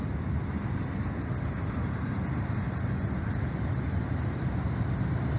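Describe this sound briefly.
Freight train passing.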